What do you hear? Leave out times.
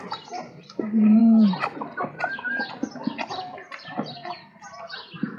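Chickens clucking and small birds chirping, a busy run of short chirps and clicks throughout.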